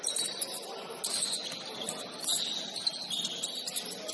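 Basketball shoes squeaking on a gym floor: several short, high squeaks about a second apart over the steady hum of a gym.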